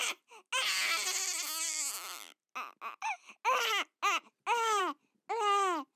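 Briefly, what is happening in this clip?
A baby crying.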